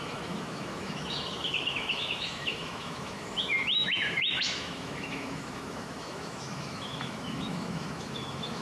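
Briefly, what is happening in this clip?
Rufous fantail singing.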